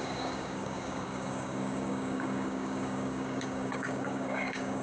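A few light clicks and taps from hand work on parts during piston fitting, over a steady low hum.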